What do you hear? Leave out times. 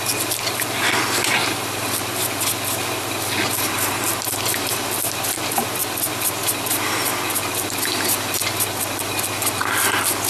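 A dry brush scratching and flicking over the raised scales of a painted miniature: a fast, irregular run of small dry ticks.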